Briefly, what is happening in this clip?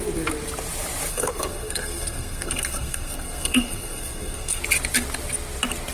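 Irregular sharp clicks and taps of hands handling coolant hoses, electrical connectors and the plastic water pump and thermostat housing on an engine.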